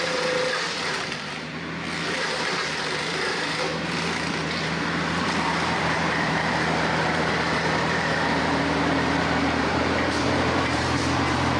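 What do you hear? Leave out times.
TYM T474 tractor's diesel engine running steadily under load while the front-mounted Hardee Brush Tiger hydraulic rotary cutter chops through brush and undergrowth, a dense mechanical din over a steady engine hum.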